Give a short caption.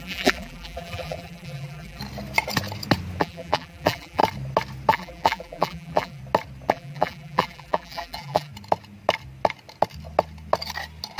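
Wooden pestle pounding salt and chili in a wooden mortar. A few scattered knocks come first.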